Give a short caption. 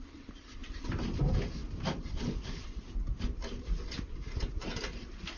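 Hand tools scraping and knocking against packed earth in irregular strokes.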